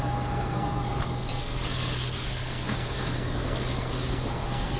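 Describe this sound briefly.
AS350 A-Star helicopter's turbine engine and rotor running, heard from inside the cabin: a steady low drone under a steady high whine. A few light clicks come through over it.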